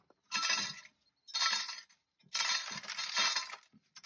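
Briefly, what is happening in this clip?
Dried corn kernels being twisted off the cob by hand and clattering into a metal can, in about four separate bursts with short pauses between them.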